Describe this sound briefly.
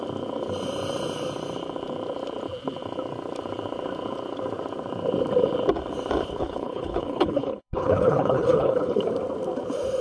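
Scuba diver's regulator breathing heard underwater through a sealed camera housing.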